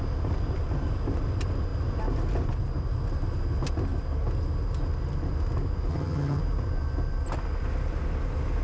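Steady low drone of a single-engine propeller plane's engine and propeller heard inside the cabin as it rolls along the runway after landing, with a few short sharp clicks.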